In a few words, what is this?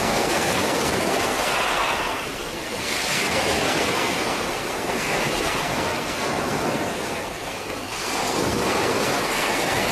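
sea waves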